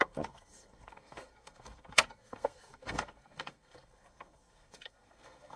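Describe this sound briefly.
Plastic interior trim around a car's centre console being handled: irregular clicks and knocks.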